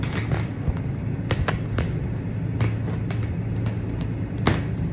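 Short sharp clicks and crinkles of the plastic film of a clear bubble balloon as hands work at its neck, the loudest near the end, over a low steady hum.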